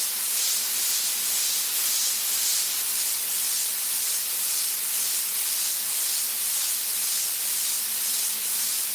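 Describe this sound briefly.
BOPP adhesive-tape slitting and rewinding machine running at speed: a loud, steady hiss with a regular pulsing in it, over a steady low hum.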